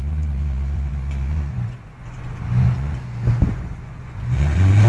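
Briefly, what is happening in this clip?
Maserati GranTurismo's V8 engine idling steadily.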